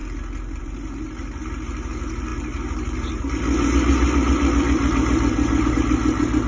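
A 2019 Ford Mustang GT's 5.0 Coyote V8 idling through an updated aftermarket quad-tip exhaust: a steady, evenly pulsing low rumble that gets louder about halfway through.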